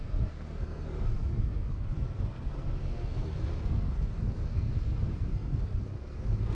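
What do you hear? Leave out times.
Steady wind noise on the microphone of a camera moving at skating speed, mixed with the low rumble of inline skate wheels rolling over rough concrete.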